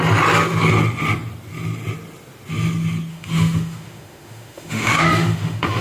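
Irregular rubbing and scraping handling noise in three stretches, at the start, around the middle and near the end, over a steady low hum.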